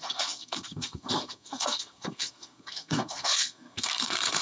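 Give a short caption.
A foil trading-card pack wrapper being torn open and crinkled by hand. A few faint clicks and rustles of handling come first.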